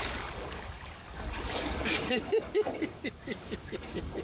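Water splashing at the surface as a hooked halibut thrashes beside the boat, fading over the first second. About two seconds in come a few short bursts of laughter.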